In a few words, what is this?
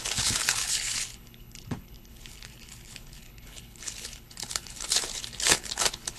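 foil wrapper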